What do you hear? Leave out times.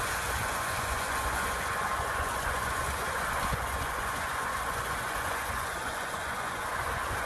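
Car travelling on a freeway, heard from inside the cabin: steady road and engine noise with a thin, steady whine and a few small knocks.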